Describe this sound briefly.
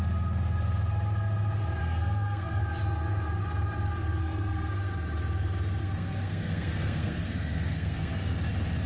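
Florida East Coast Railway diesel locomotives approaching a grade crossing and sounding the air horn.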